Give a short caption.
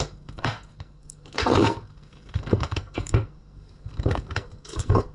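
Fuel paste being dispensed from its container into the table smoker's burner cans: about a dozen short, irregularly spaced handling and squeezing noises.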